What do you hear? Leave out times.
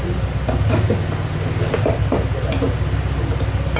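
Wooden crate packing being pried apart and handled: several scattered sharp knocks and clatters of wood, over a steady background hum.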